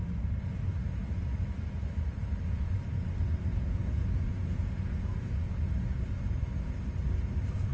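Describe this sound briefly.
Cabin noise inside a Boeing 787-8 rolling on the runway after landing.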